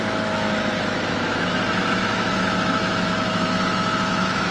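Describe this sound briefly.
Schiltrac transporter's engine running steadily as the machine works a steep meadow with its loader-wagon body.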